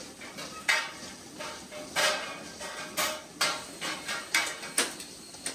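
Milking-parlour equipment clanking: sharp metallic knocks, each ringing briefly, roughly once a second, over a steady machine noise.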